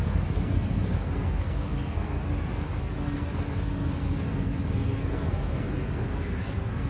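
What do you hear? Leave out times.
Steady outdoor background noise: a low rumble with a faint hiss over it.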